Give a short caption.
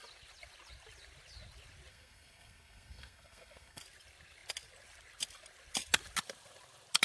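Hand hoes chopping into dry soil: faint, irregular strikes and scrapes.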